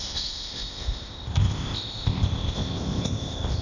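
Basketball sneakers squeaking again and again on a hardwood gym floor as players cut and stop, with a few low thuds on the court from the ball and players' feet.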